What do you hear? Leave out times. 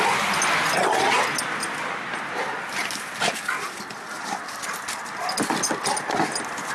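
A pitbull and a bandog wrestling at close quarters.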